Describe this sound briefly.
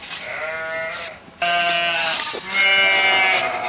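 Farm animals bleating over and over, one wavering call after another with short gaps between them.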